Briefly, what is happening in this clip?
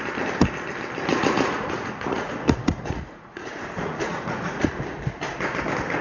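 Paintball markers firing many sharp shots at irregular spacing, some in rapid strings.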